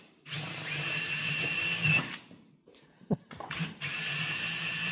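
DeWalt 20V cordless impact driver spinning a drill bit through a metal roof panel, with a steady motor whine. It runs for about two seconds, stops, and after a click starts drilling again about four seconds in.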